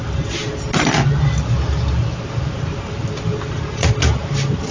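A few sharp clicks of small laptop parts being handled: a loud one about a second in and two close together near four seconds, over a steady low background rumble.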